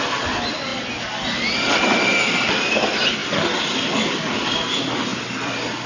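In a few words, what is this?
RC monster truck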